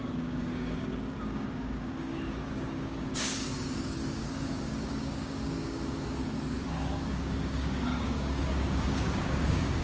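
A large diesel vehicle, most likely a bus, idling steadily, with a sudden loud hiss of air brakes about three seconds in. A deeper engine rumble builds in the last few seconds.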